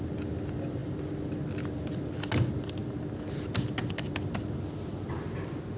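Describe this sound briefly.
Sparse clicks and taps from a laptop being handled, its keys and case pressed and tapped.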